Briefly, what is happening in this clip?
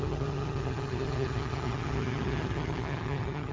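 Engines of light trucks climbing a rough dirt road.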